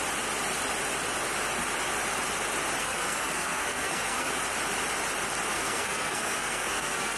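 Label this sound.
rain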